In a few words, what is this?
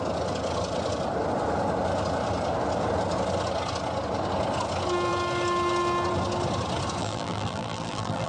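train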